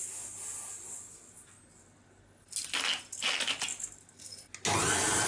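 Granulated sugar pouring with a hiss into a stainless steel mixing bowl, then a few sharp clattering knocks. About four and a half seconds in, a KitchenAid Artisan stand mixer's motor starts and runs steadily, beating butter and sugar.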